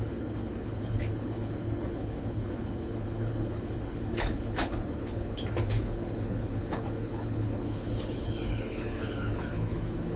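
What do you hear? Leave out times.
Steady low hum of an electric train's cab equipment as the train stands at a platform, with scattered clicks and knocks.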